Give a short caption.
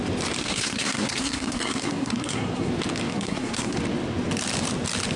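White burger wrapping paper crinkling and rustling in several bursts as a burger is wrapped, over a steady kitchen hum.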